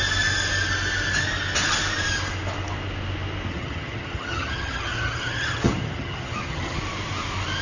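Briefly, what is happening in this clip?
Tiny whoop micro drone's motors and propellers whining, the pitch wavering as the throttle changes.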